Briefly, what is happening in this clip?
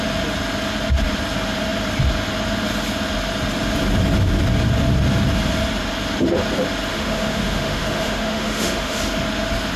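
A steady hum with a constant mid-pitched tone and a low rumble beneath it, from the running plasma chamber apparatus.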